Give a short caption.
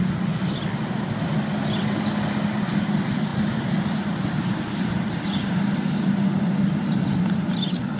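Outdoor field ambience: small birds chirping again and again over a low steady rumble, with the faint hoofbeats of a horse being ridden over grass.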